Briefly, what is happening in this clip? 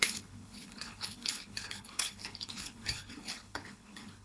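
Wire whisk stirring flour into cake batter in a glass bowl.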